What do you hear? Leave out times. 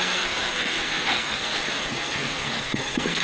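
Peugeot 106 GTi rally car heard from inside the cabin, its four-cylinder engine and road noise running at a steady moderate level.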